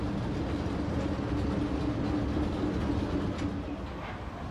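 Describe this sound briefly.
A New Orleans St. Charles streetcar running on its rails at close range.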